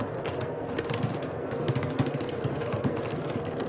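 Typing on a laptop keyboard: a quick, uneven run of key clicks.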